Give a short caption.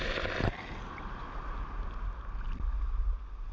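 Seawater splashing and sloshing around an action camera as a swimmer moves at the ocean surface.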